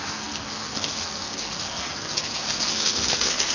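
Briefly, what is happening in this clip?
Outdoor ambience: a steady hiss with many faint, scattered ticks and crackles, opened by one sharp click.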